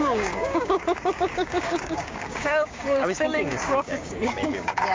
london fields postmove
love of annas laughter